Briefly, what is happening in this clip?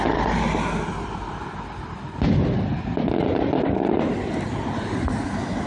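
Aerial fireworks shells bursting.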